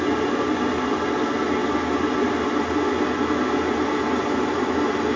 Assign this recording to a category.
Sound effects > Objects / House appliances